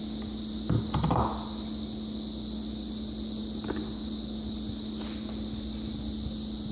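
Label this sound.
blender jar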